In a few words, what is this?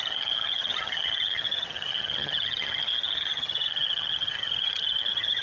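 frogs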